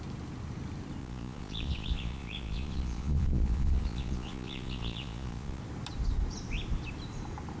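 Small birds chirping in short twittering bursts, three times, over a low rumbling noise that swells about three and a half seconds in; a single sharp click near the end.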